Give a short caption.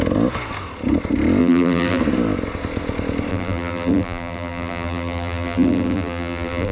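Enduro dirt bike engine heard from on the bike, revving up and down again and again as the throttle is worked on the trail, with a few brief drops when the throttle is closed.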